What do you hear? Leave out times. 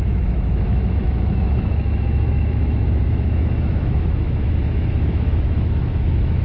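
Harley-Davidson motorcycle's V-twin engine running steadily while riding, heard from a camera on the bike.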